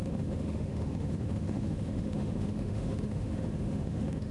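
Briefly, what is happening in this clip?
Airbus A320 cabin noise in the climb after take-off: the engines and rushing air make a steady low rumble, with a faint steady tone above it.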